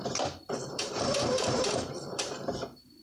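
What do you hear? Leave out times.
Electric sewing machine backstitching to reinforce a seam corner.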